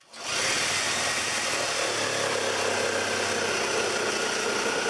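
Electric saber saw (jigsaw) starting up about a third of a second in and running steadily as it cuts out a window opening in the wall.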